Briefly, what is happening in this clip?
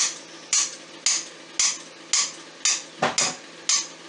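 Hammer blows on a steel pipe used as a drift to drive a V-belt pulley down onto a motor shaft: a couple of single sharp metallic strikes.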